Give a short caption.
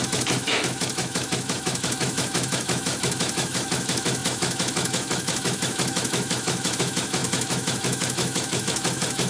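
Elnoss computerised embroidery machine stitching at speed during a test run: a rapid, even clatter of needle strokes as the hoop shifts the fabric.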